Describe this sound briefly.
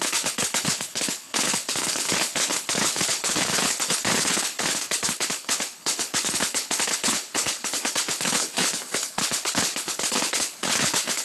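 The Big Whistler ground fountain firework burning, spraying sparks with a continuous dense crackling hiss made of many rapid pops.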